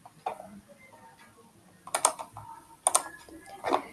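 About four short, sharp clicks at a computer, spaced irregularly roughly a second apart, as the mouse and keys are worked.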